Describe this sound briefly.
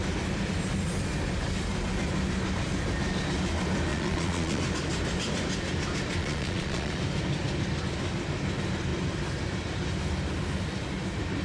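Freight train of covered hopper cars rolling past: a steady rumble of steel wheels on the rails, with faint clicks as the wheels run over the rail joints.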